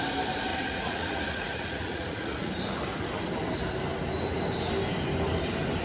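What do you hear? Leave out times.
E231-series electric commuter train with renewed traction equipment accelerating away from the platform: the traction inverter and motors whine in several tones that rise steadily in pitch, over the running noise of wheels on rail.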